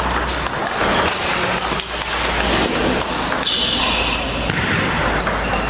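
Table tennis ball clicking on bats and table in a large hall, with voices in the background. A short high squeak comes about three and a half seconds in.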